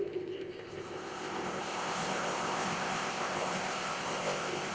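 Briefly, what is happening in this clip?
Claas Jaguar 900 self-propelled forage harvester running flat out as its corn header cuts and feeds standing maize: a loud, steady machine drone with a dense hiss of crop over a steady hum.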